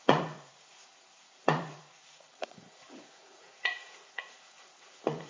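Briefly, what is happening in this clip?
Stainless steel turbo downpipe knocking against a concrete floor as it is turned while heat wrap is wound onto it: five sharp metallic knocks, each ringing briefly.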